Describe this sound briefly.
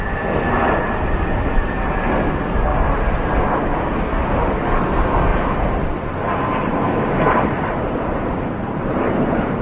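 Airbus A319-132 jet airliner with IAE V2500 engines climbing out after takeoff, its engines running at takeoff thrust.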